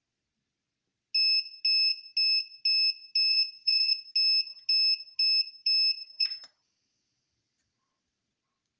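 Buzzer of a homemade Arduino-based grill temperature alarm sounding a fast series of about a dozen high, even beeps, a little over two a second: the warning that the probe has gone past its upper temperature limit. The beeping cuts off with a click, and a few faint clicks follow near the end.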